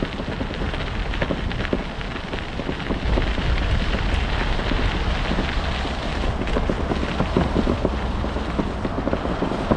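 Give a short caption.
Steady rush and low rumble of wind on a bicycle-mounted camera's microphone while riding, mixed with tyre noise from the road surface.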